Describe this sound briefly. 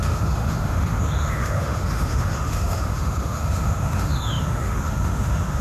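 Outdoor ambience: a steady low rumble like wind on the microphone, with faint short falling chirps and a few sharp clicks scattered through.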